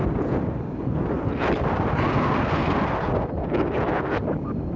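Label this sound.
wind noise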